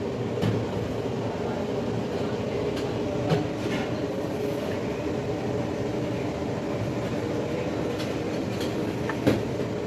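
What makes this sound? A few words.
machine drone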